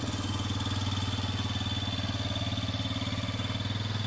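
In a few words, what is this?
ATV engine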